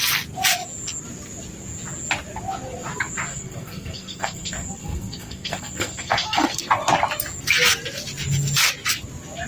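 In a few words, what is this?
angle grinder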